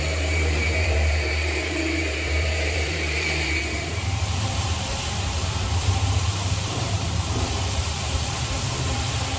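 Single-disc rotary floor sanding machine running on an oak parquet floor: a steady motor drone with a grinding hiss from the disc on the wood. About halfway through, the low hum turns rough and uneven.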